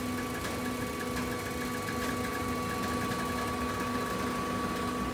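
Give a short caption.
Horizontal hydraulic baler running.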